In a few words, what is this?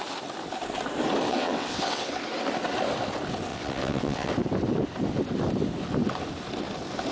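wind noise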